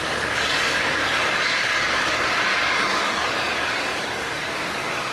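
Rushing hiss of thunderstorm wind and rain. It swells to its loudest about one and a half to two and a half seconds in, then eases off.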